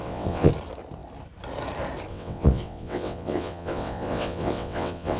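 Wire whisk beating a runny cake batter in a stainless steel mixing bowl, clicking and scraping against the metal sides in quick, uneven strokes, with two louder knocks, about a second and two and a half seconds in.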